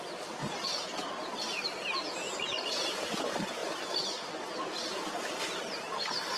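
Many short, high, falling chirps and twitters, repeated throughout over a steady outdoor hiss, with a few faint low thuds.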